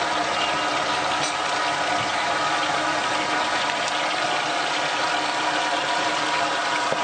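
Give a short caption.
Skewered marinated chicken pieces frying in shallow hot oil on a wide flat pan, a steady sizzle.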